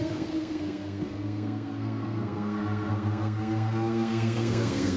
Brands Hatch GP Circuit, West Kingsdown, Longfield, UK - WSB 1998 ... Supersports 600 ... FP 3 ...
WSB 1998 ... Supersports 600 ... FP3 ... one point stereo to minidisk ... correct day ... optional time ...